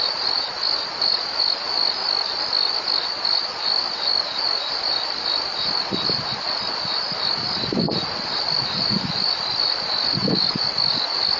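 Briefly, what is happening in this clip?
A chorus of insects chirring: a steady, pulsing high-pitched drone.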